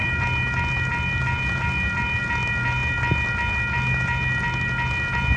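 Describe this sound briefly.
Railroad crossing warning bell ringing steadily while the signals flash, over the low rumble of a switching freight train.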